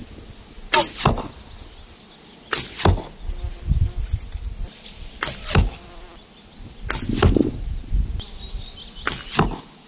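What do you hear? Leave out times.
Longbow shots at a target.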